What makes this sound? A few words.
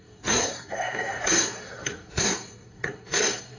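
hammer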